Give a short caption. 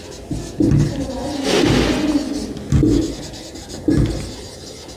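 Marker pen writing on a whiteboard: a handful of short strokes with pauses between them.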